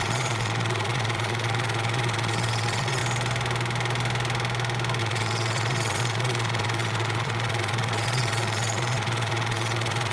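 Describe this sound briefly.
A steady low machine hum, like a motor running, that stays level and unchanging throughout.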